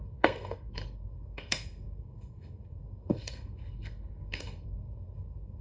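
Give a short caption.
Thai chess (makruk) pieces knocking and clicking as they are moved and set down on the board and captured pieces are stacked at its edge.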